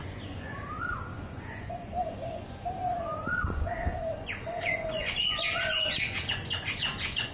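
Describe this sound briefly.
Common myna chattering.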